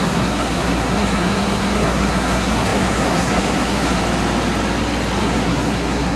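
New Holland tractor's diesel engine running steadily under load while pulling a disc harrow through the soil.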